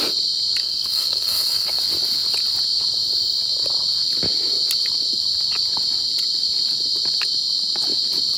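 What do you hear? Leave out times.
Steady, high-pitched chorus of night insects, one unbroken shrill drone, with faint scattered clicks and rustles of hands picking at food.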